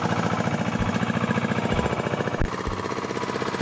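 Engine of a two-wheel hand tractor running steadily, a fast even chugging while it moves along under way. About two and a half seconds in there is a sharp click, and after it the engine sounds a little quieter.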